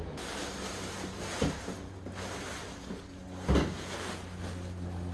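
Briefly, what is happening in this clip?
Knocks and clatter as an aftermarket racing bucket seat is handled and set down on a folding table.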